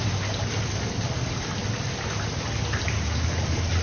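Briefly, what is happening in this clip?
A steady, even hiss like running water, with a low hum underneath.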